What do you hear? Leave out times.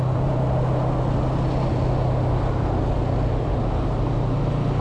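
Sport motorcycle engine running at expressway speed over steady wind and road noise.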